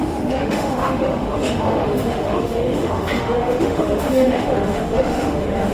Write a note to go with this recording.
A noisy and very busy bar during the lunchtime.